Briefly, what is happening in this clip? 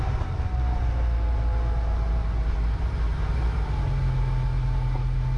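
Small boat's motor running steadily under way, loud and constant.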